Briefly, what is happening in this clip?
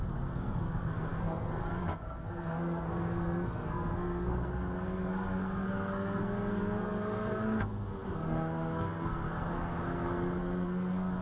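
Seat Leon Cupra 280 ST's turbocharged 2.0-litre four-cylinder with a custom exhaust, heard from inside the cabin under full-throttle acceleration at high speed.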